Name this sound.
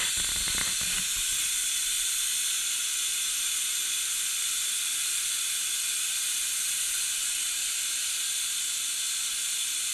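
plasma cutter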